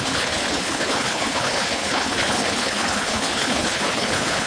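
Heavy rain falling in a steady, dense hiss, heard from beneath a corrugated metal porch roof.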